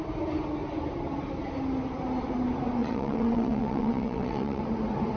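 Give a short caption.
1972 Stock Bakerloo line Underground train running, a whine from its traction motors falling steadily in pitch as the train slows, over a constant rumble of wheels on rail.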